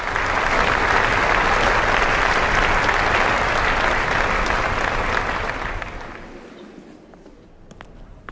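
Audience applauding, then dying away after about six seconds; a few faint clicks follow near the end.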